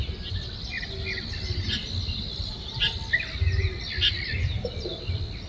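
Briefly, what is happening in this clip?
Summer woodland chorus: small birds chirping in short calls over a steady high insect hum, with louder insect buzzing swelling and fading several times. A low rumble runs underneath.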